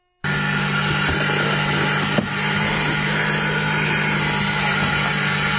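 Steady hiss and hum in the cab of a working steam locomotive, cutting in suddenly about half a second in after near silence, with a faint click or two.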